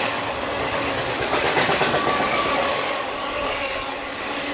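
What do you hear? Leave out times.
Norfolk Southern intermodal freight train passing close.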